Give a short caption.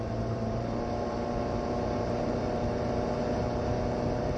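Glastron 1700 bowrider's engine running steadily under way, with wind and water noise.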